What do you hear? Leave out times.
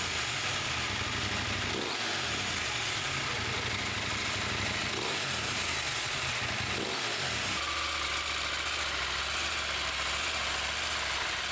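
KTM Adventure parallel-twin motorcycle engine running.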